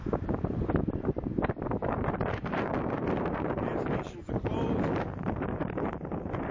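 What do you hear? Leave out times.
Strong storm wind buffeting the microphone: a loud, uneven rush that rises and falls in gusts.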